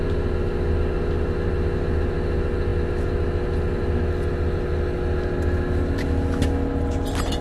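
Heavy-equipment diesel engine idling steadily, with a few light metallic clinks near the end.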